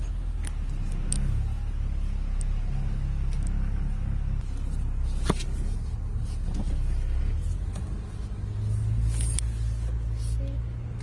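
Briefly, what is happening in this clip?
Low rumble of a car's engine and road noise heard from inside the cabin as the car is driven, with a few sharp clicks and knocks.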